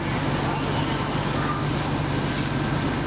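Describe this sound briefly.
Steady din of a working fire scene: a vehicle engine running with a constant low hum under a continuous rushing noise.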